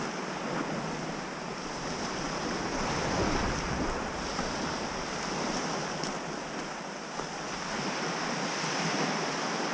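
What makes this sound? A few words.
ocean waves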